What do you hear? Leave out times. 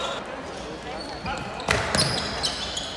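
Players shouting calls to each other in a large, echoing sports hall, over footsteps on the hardwood court.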